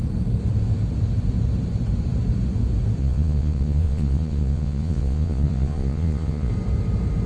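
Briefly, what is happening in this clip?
Steady low roar of cabin noise inside an Airbus A380 airliner descending toward landing: the rush of air and the engines through the fuselage.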